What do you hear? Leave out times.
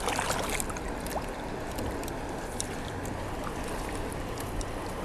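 Water lapping and trickling against a kayak hull.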